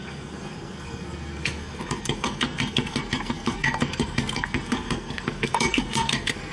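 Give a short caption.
Raw eggs being beaten with chopsticks in a glass bowl.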